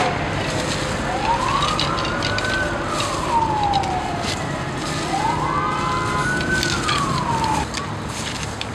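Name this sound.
siren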